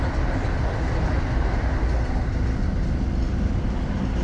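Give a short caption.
Electric commuter train running on the line, heard from inside the passenger car: a steady, loud low rumble of wheels on rail.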